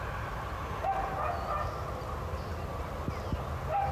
Soundscapes > Nature
New rooster afternoon first call 02/08/2024
New rooster afternoon first call